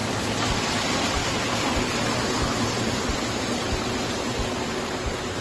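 Steady rush of water running over rocks in a shallow mountain stream, the water channelled through a trout farm's ponds.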